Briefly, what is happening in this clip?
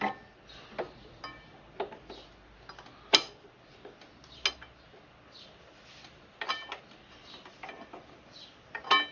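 Irregular metallic clinks, taps and short scrapes of hand tools and brake parts being handled during a motorcycle brake pad change, with some strikes ringing briefly.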